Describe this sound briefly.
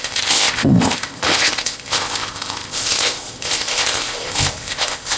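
Plastic ice-cream wrapper being handled and crumpled: irregular crinkling and rustling.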